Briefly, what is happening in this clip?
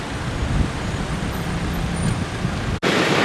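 Road traffic from a queue of slow-moving cars in a jam, engines running steadily.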